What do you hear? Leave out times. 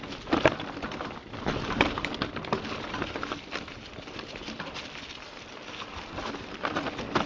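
Mountain bike riding down a rocky, gravelly trail: tyres crunching over loose stones, with the bike rattling and a constant stream of sharp clicks and knocks from rocks.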